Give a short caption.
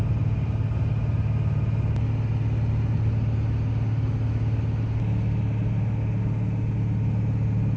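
A Ford pickup's diesel engine cruising at about 2,000 rpm, heard from inside the cab as a steady drone.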